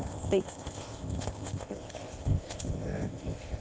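Bicycle rolling along asphalt: a steady low rumble of tyre and wind noise on the microphone, with a few faint, light clicks from the bike.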